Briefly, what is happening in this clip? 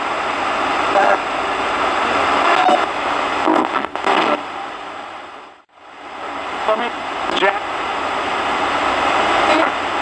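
RadioShack 20-125 portable AM/FM/shortwave radio rapidly sweeping the stations, as used for a ghost box.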